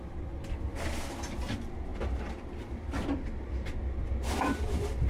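Scattered light knocks and clatter, with one sharper, louder knock about four and a half seconds in, over a low rumble.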